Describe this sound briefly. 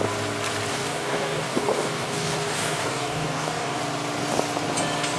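Sailboat under way at sea, with wind buffeting the microphone over a steady low drone from the boat.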